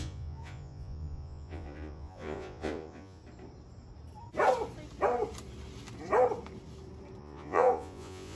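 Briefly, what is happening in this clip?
A hound barking.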